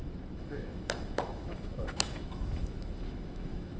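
Indoor hall ambience with a steady low rumble, broken by three short sharp clicks between about one and two and a quarter seconds in.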